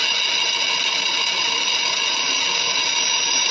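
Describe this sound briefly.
A pillar drill's twist bit boring through the cast-iron flange of a truck brake drum: a steady, high metallic whine with chip rattle, starting suddenly as the bit bites.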